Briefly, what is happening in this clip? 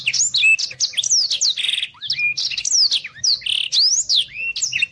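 Black-throated canary (blackthroat) singing a fast, dense, nonstop stream of high twittering, sweeping notes.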